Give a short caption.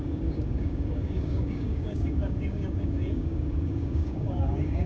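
Inside a coach of a moving Vande Bharat Express electric train: a steady running rumble with a steady hum, and faint passenger voices in the background.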